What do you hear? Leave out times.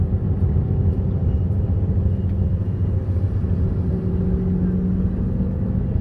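Apron bus driving, heard from inside the cabin: a steady rumble of engine and road noise, the engine note rising and falling as it moves.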